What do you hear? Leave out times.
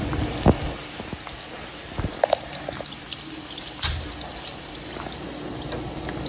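Samosas and spring-style rolls deep-frying in oil on medium heat: a faint, steady sizzle.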